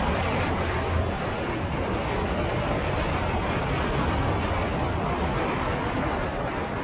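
Honda Africa Twin's parallel-twin engine running at an even cruising speed on a gravel road, under a steady rush of wind and tyre noise.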